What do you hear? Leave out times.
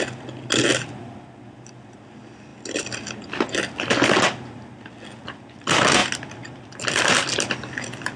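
Kettle-cooked potato chip being bitten and chewed: a run of irregular crisp crunches.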